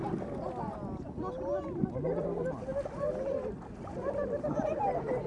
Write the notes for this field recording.
Ukraine / Vinnytsia / project Alley 12,7 / sound #4 / beach near the water